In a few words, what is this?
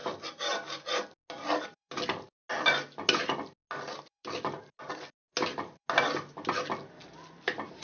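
spoon stirring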